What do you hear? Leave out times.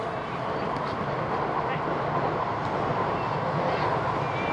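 Steady outdoor rushing noise with players' scattered distant calls and shouts during a futsal game.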